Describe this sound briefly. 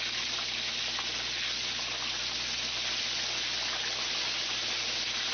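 Chicken leg quarters frying in hot oil to crisp the skin.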